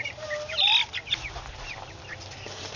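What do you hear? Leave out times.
A flock of month-old Cornish Cross meat chicks peeping, a steady stream of short high cheeps, with a lower drawn-out call now and then.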